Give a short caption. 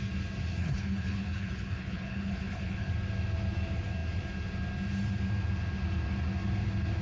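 Freight train of oil tank cars rolling past, heard from inside a car.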